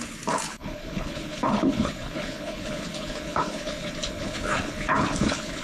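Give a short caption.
Pork frying in a pan, sizzling, with a utensil scraping and knocking against the pan as it is stirred.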